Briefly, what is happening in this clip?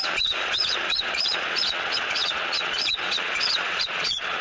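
Bald eagles calling.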